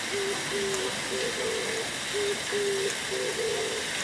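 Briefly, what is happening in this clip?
Steady outdoor hiss.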